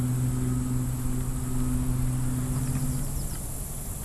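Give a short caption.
Wind buffeting the microphone.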